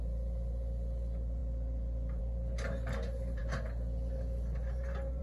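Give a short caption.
Hitachi ZX110 excavator's diesel engine running under load with a steady hum, with scattered short knocks and scrapes as the bucket tears into grass and soil.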